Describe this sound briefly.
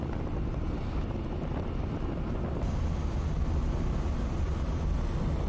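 Cabin noise of a vehicle driving on a highway.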